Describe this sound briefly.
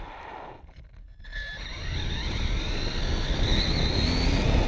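Onboard sound of an HPI E-Firestorm Flux brushless electric RC truck driving on pavement. The motor and drivetrain whine rises and falls with throttle over rough tyre-and-chassis rattle noise, and the sound drops away briefly several times.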